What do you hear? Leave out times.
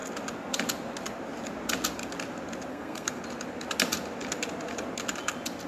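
Typing on a computer keyboard: irregular keystroke clicks, some in quick runs of several keys.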